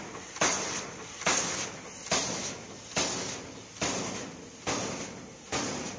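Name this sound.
pile driver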